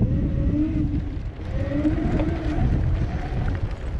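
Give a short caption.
Kaabo Mantis 10 Pro dual-motor electric scooter riding over rough grass and dirt, with ride rumble and wind buffeting on the microphone and a faint wavering tone over it.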